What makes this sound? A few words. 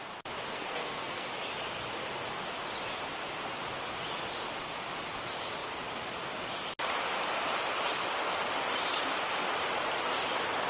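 stream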